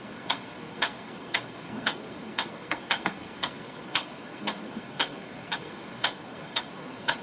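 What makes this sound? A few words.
lightbar controller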